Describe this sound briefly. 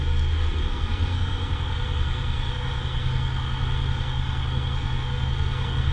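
Cessna 170's six-cylinder piston engine and propeller heard from inside the cabin at reduced power on the landing approach and roll-out, a steady drone with wind noise.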